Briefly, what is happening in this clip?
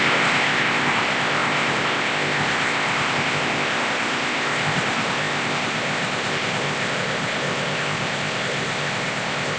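An ARUN plastic pallet grinding machine (granulator) running and chopping plastic into granules.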